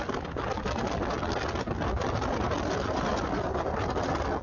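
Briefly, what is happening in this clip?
Speedboat's engine running at speed, with wind buffeting the microphone and water rushing past the hull.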